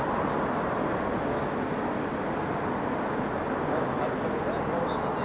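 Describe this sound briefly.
Steady street traffic noise, swelling a few times, with indistinct voices mixed in.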